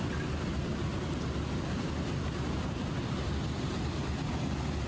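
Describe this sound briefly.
A mountain river cascading over boulders: a loud, steady, deep rush of water.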